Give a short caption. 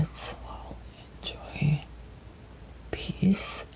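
A person's voice speaking softly, almost whispering, in three short phrases; the words are too faint to make out.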